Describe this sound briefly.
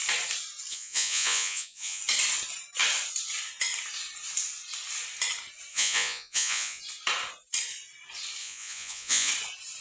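A metal spoon scraping and stirring chopped nopales and onion frying in oil in a pot, with repeated irregular scrapes and knocks over a steady hissing sizzle.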